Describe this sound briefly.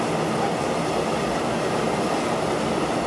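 Long freight train of high-sided open goods wagons rolling steadily past, the steel wheels running over the rails.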